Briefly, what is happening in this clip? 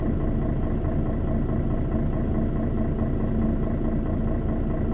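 Mercedes-Benz O 530 Citaro city bus engine idling steadily at an even level, with no revving.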